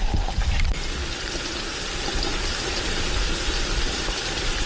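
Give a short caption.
Sliced shallots frying in hot oil in a pot, a steady sizzle with bubbling.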